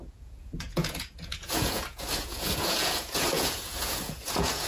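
A small stone set down on a tabletop with a single tap, then irregular rustling and crinkling as a hand digs through shredded paper filler in a cardboard box.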